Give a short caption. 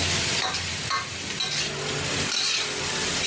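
Fried rice sizzling in a metal wok while a metal spatula stirs it, scraping and clacking against the pan many times.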